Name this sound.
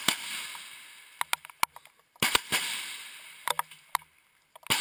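rifle shots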